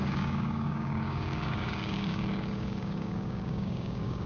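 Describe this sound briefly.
Fountain 47 powerboat's three 1350 hp engines running at speed.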